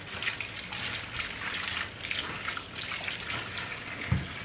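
Water running from a kitchen tap into a stainless steel sink as plantains are scrubbed and rinsed by hand, with irregular splashing and a soft thump near the end.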